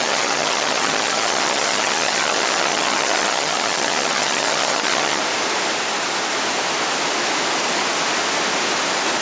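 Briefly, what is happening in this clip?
The Rhine Falls' whitewater pouring over and around the rocks: a loud, steady rush of falling water.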